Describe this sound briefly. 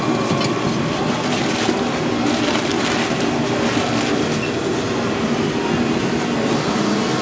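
Steady loud rumble and hum of a commercial kitchen.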